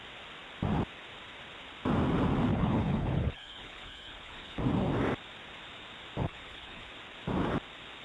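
Steady VHS tape hiss broken by several short bursts of rough, rumbling noise, the longest lasting about a second and a half, with two brief faint beeps about halfway through.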